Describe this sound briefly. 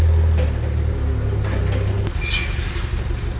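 Hyster forklift's engine running with a deep rumble, rising and falling as it is driven, and easing off a little past the two-thirds mark.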